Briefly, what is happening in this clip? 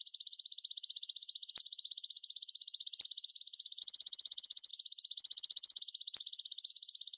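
Belalang raja ('king grasshopper') insect call: a loud, high, very fast and dense continuous trill that runs steadily without a break.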